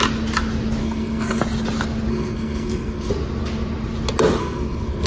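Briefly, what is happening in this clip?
A steady low hum with a few sharp clicks or knocks.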